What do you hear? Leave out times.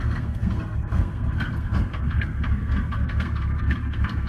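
Mercedes OM603 3.5-litre turbo-diesel straight-six idling unevenly with diesel clatter just after a cold start. Several failed glow plugs leave it firing on only some cylinders until it warms up, and it smokes.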